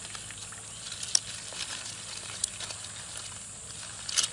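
Wet water hyacinth being pulled and handled on a plastic-sheet fishing net: soft rustling with a few sharp clicks, three of them standing out, over a low steady hum.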